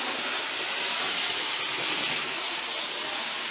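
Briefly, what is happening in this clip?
Hornby OO gauge model locomotive running fast around the layout track: a steady whirring rush from its electric motor and wheels on the rails.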